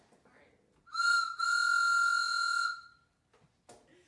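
A whistle blown twice at one steady high pitch: a short toot, then a longer held note of about a second and a half.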